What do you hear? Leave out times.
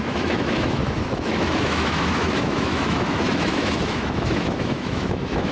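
Railroad tank cars of a freight train rolling past at close range: steady wheel-on-rail noise with repeated clacks of the wheels.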